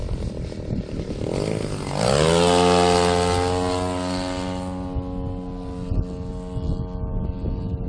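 A 35% scale Sbach radio-controlled aerobatic plane making a low pass: the engine and propeller grow louder about one and a half seconds in and drop sharply in pitch as the plane goes by. The plane then drones on at a steady pitch, fading as it climbs away, with wind rumbling on the microphone underneath.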